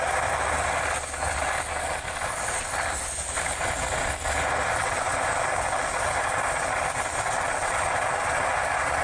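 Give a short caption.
Gas torch burning steadily with a constant rushing hiss as its flame plays into a clay crucible to melt metal.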